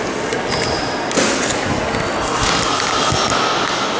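Handling noise from a camera being moved about: rubbing, scattered clicks and a dull knock about three seconds in, over a steady background hum.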